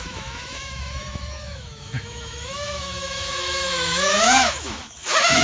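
FPV quadcopter's brushless motors and propellers whining, heard from on board; the pitch wavers with the throttle, then climbs to its loudest over the last two seconds. It drops sharply about four and a half seconds in, followed by a loud rushing burst near the end.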